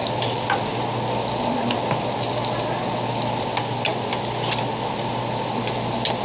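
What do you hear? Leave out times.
Hot oil sizzling in a deep fryer.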